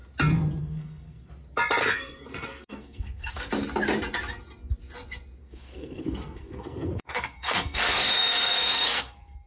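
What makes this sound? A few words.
power tool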